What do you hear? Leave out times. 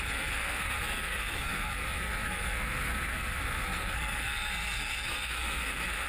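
Airflow of a paraglider in flight rushing over the microphone: an even, unbroken hiss with a low rumble beneath.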